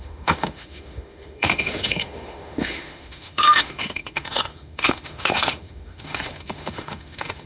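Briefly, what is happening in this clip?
Rough field stones knocking and scraping against each other as they are lifted from a rubble pile and laid around a well to build up its wall.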